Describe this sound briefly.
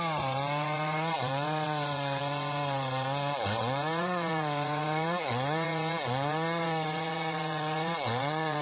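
Stihl two-stroke chainsaw cutting into the base of a standing teak trunk, the engine running under load throughout. Its pitch sags as the chain bites and climbs again.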